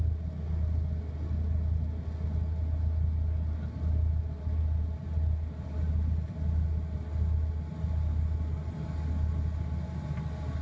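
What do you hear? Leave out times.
Cabin sound of a Dash 8-300's Pratt & Whitney PW123 turboprops on final approach: a steady, pulsing low propeller drone.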